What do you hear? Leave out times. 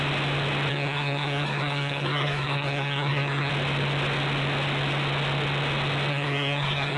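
Motor and propeller of a radio-controlled Super Cub model plane in flight, heard from on board: a loud, steady hum with a thin high whine over a dense hiss of rushing air.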